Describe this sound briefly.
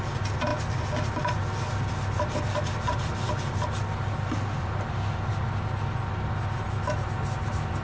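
Beeswax polish being rubbed by hand into the rough stone surface of a large Tropaeum bowerbanki ammonite fossil: soft, continual rubbing with a few small clicks, over a steady low hum from a running extractor fan.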